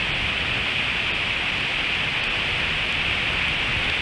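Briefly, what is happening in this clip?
Heavy rain falling steadily in a thunderstorm, with low rumbles of thunder.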